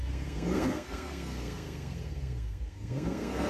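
2022 Lexus IS 500's naturally aspirated 5.0-litre V8 revved twice: the revs climb to a peak about half a second in and fall back toward idle, then climb again to a peak near the end and start to drop.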